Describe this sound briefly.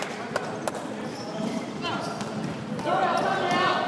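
A basketball bouncing on a wooden gym court amid players' voices.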